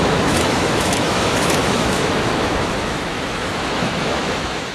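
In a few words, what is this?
wind and surf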